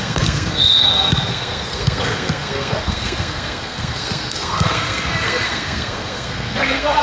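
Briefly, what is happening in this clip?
Basketball game in a large gym: a ball bouncing on the hardwood court at irregular intervals, with indistinct shouts from players and onlookers and a few short high squeaks.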